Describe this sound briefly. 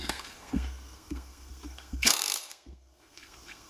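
Cordless brushless impact wrench (NRT TX-30DC) hammering on a motorcycle's front axle nut to loosen it, in three short bursts of rapid rattling.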